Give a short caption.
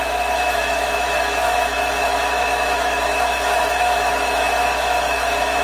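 Drill press running steadily, its bit drilling a small cross hole in a 6061 aluminium part, with a steady low hum and fixed high tones.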